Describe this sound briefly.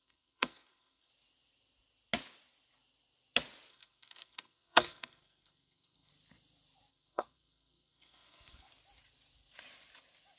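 Chopping.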